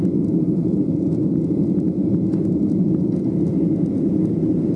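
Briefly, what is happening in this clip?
Cabin noise inside a Boeing 737-800 climbing after takeoff: its CFM56-7B turbofans and the rushing airflow make a loud, steady, even rumble.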